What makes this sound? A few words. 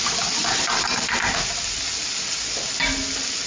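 frying vegetables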